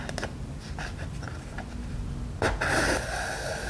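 Embroidery needle and thread worked through a taut painted stretched canvas: a few faint ticks, then a sharp click of the needle through the canvas about two-thirds of the way in, followed by a short scratchy rush as the thread is pulled through.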